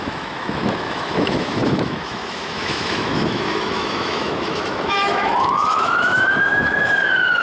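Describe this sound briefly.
Fire engine pulling out, its engine and road noise first.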